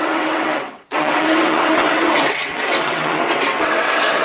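Handheld immersion blender running in a pot of tomato soup, blending in olive oil, with a steady motor whine. It stops for a moment about a second in, then starts again, and short bursts of churning noise come through in the second half.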